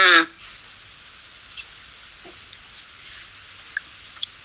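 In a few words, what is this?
voice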